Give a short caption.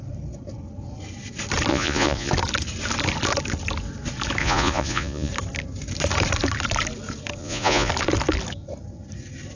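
Hands sloshing and splashing in a tub of water as a moulded block of pure sand crumbles apart, with gritty crackling and splashes in irregular bursts.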